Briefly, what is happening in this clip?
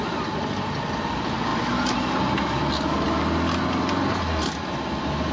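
Car engine and road noise heard from inside a moving car. The low engine hum is steady and its pitch shifts a few times, with scattered small clicks and rattles over it.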